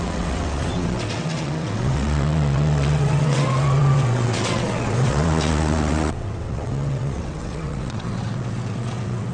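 Small wheel loader's diesel engine running under load as it lifts and tips a bucket of bedding, its pitch stepping up and down, with a few light clatters.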